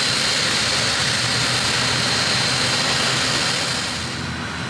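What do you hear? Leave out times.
ATR 72-600 turboprop engine running on the ground.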